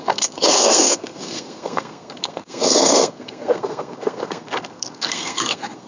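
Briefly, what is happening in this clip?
A person eating udon noodles close to a clip-on microphone: several loud slurps of noodles and broth.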